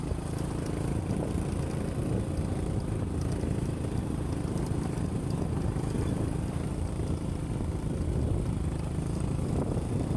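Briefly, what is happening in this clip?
Motorcycle engine running as the bike rides along a rough dirt track.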